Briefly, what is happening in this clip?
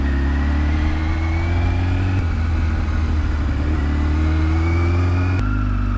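Kawasaki ZX-10R inline-four engine heard from the rider's seat, its revs rising and falling again and again as it pulls away and eases off at street speeds.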